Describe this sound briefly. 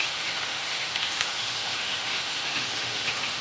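Batter-coated prawns deep-frying in hot oil in a kadai: a steady sizzle full of fine crackles, with a slotted spoon stirring through the oil.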